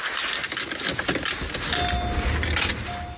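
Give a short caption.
Rustling and jangling handling noise with a run of small metallic clinks, like a set of keys being jostled.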